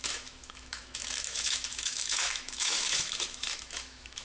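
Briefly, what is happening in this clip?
Foil wrappers of Topps Chrome Jumbo card packs crinkling and tearing as they are ripped open by hand. The crackling is irregular.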